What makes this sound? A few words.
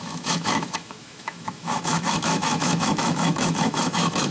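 hacksaw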